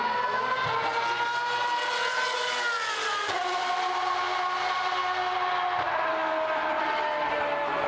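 Single-seater racing car engine at high revs, its note climbing steadily, then dropping sharply about three and a half seconds in, then sinking slowly as the car passes and pulls away.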